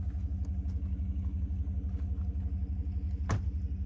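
Off-road vehicle driving slowly over a rocky dirt track, the engine and tyres making a steady low rumble heard from inside the cabin. One sharp knock about three and a half seconds in.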